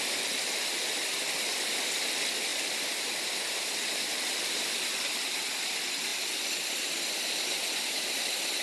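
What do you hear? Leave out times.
Shallow creek water rushing over rock as a steady hiss.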